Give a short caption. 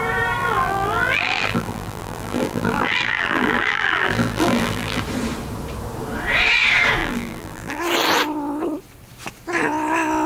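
Cats caterwauling in a fight: long, wavering yowls that slide down and back up in pitch, broken by several louder screams.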